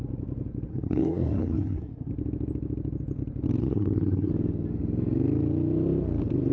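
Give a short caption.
Ducati Monster 821's L-twin through a QD slip-on muffler, heard from the rider's seat. It runs hard at speed with a few gear changes.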